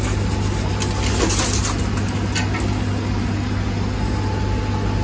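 Steady low mechanical hum of the aquarium room's equipment, with a few short splashes and knocks between about one and two and a half seconds in as a goldfish is netted from the tank.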